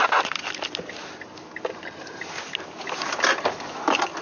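Irregular knocks, clicks and rustling from the camera being handled inside a car, over the car's low running noise as it is being parked.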